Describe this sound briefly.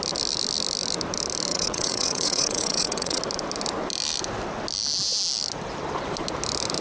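River water running steadily.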